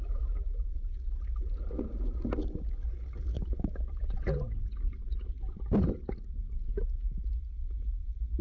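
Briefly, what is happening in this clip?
Water heard by a submerged camera.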